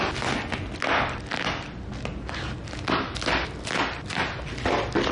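Scissors snipping through the plastic wrap around a rolled-up rug: an irregular run of short, sharp cuts, with plastic rustling in between and more rustle near the end.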